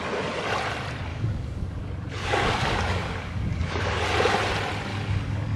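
Small lake waves lapping onto a pebbly shore, washing in with a hiss in repeated surges, one every second or two. A low steady rumble runs underneath.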